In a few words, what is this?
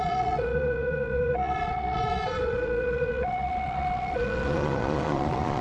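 crossing alarm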